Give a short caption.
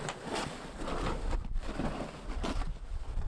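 Roll of artificial grass being unrolled across wooden porch boards: rustling and scraping with irregular knocks, over a low rumble of wind on the microphone.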